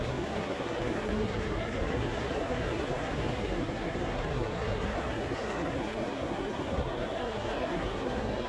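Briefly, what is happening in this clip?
Steady rush of flowing river water, with wind buffeting the microphone.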